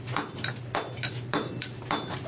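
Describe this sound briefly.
Steel mason's chisel being struck in a quick, even run of blows, each with a sharp metallic clink, as it cuts a rough draft along the chamfer line of a stone block.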